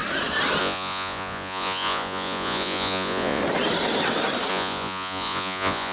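Large electric RC cars running, their brushless motors whining and gliding up and down in pitch over a steady noise.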